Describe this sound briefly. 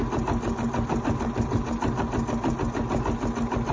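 Bernina 790 sewing and embroidery machine stitching out an applique embroidery design at steady speed: a rapid, even run of needle strokes over a steady motor hum, without a break.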